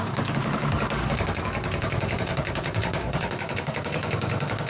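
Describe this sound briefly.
Two metal spatulas rapidly chopping ice cream on the steel cold plate of a rolled ice cream machine: a fast, continuous metal-on-metal clatter.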